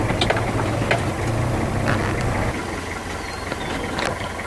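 A vehicle's engine idling with a steady low hum that fades out a little over halfway through, with a few sharp clicks over it.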